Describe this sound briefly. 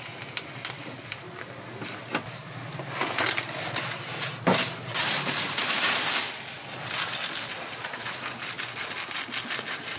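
Aluminium foil crinkling in irregular bursts as hands spread and smooth it flat on a workbench.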